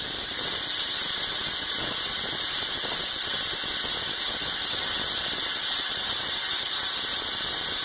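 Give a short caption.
Slurry (wet abrasive) blasting stripping paint from a concrete wall: a steady, loud hiss of compressed air and abrasive slurry, with an engine running steadily underneath.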